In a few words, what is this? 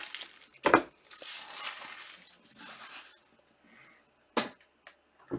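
plastic wrapper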